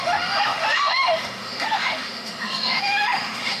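Overlapping high-pitched shouts and calls from players and spectators at a women's soccer match, loudest about a second in, with no clear words.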